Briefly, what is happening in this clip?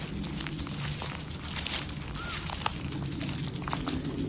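Footsteps crunching through dry fallen leaves: an irregular string of crisp crackles over a low steady background hum.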